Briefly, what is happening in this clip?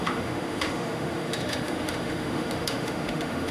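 Small screwdriver turning the side screws of a hard drive water block into the drive, giving scattered small metal clicks and ticks as the screws are snugged until they grip. A steady low hum runs underneath.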